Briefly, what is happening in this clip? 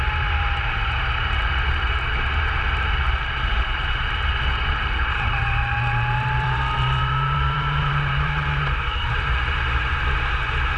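Motorcycle engine running steadily while riding, under a dense low rumble.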